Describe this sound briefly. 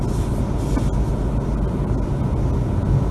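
Automatic car wash machinery heard from inside the closed car cabin during the foam stage: a steady, muffled low rumble with a few faint ticks.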